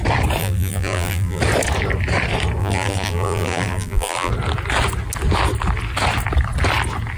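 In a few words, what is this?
footsteps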